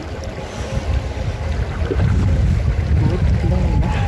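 Shallow stream water flowing over rocks, with wind rumbling on the microphone, louder from about halfway through.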